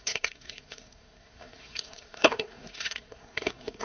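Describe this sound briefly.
Seasonings being added to a pot on a camp stove: scattered clicks and knocks of containers and utensils.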